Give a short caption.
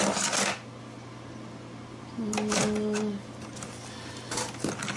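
Pattern-edged craft scissors clattering against one another as a hand rummages through a container of them.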